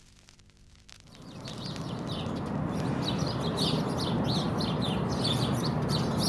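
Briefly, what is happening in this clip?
A faint hum.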